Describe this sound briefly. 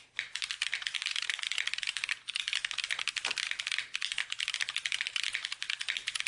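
Fast continuous typing on a compact mechanical keyboard fitted with stock Keyfirst Cream linear switches, made by Gateron: a dense clatter of keystrokes with a few brief pauses.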